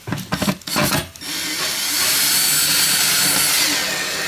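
A few knocks as the bit is set on the screw, then a cordless drill/driver runs steadily for about three seconds and stops abruptly. It is driving a machine screw into a toggle-type drywall anchor, drawing the toggle tight against the back of the drywall.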